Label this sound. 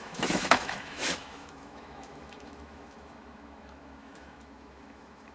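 handling noise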